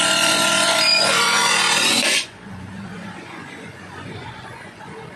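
Electric pump of a countertop vacuum sealer running steadily as it draws air out of a plastic bag of meat. It cuts off with a sharp click about two seconds in, leaving only a faint hum.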